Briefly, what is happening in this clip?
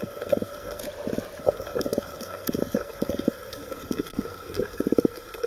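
Muffled underwater noise heard through a camera's waterproof housing.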